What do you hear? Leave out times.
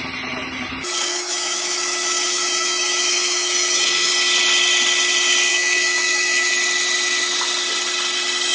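Band saw running and cutting through a wooden board: a steady machine whine with the blade's hiss in the wood.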